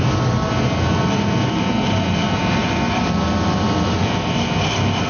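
Electric hair clipper running with a steady hum, used without a guard to cut hair over a comb.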